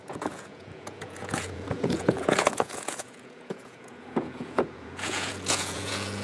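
Cardboard trading-card boxes being handled and unwrapped on a table: scattered knocks and taps, with crinkling of plastic shrink wrap that is densest about five and a half seconds in.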